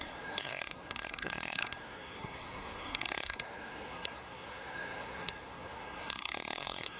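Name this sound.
fly reel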